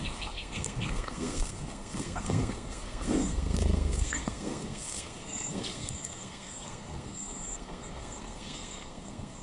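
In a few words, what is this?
bison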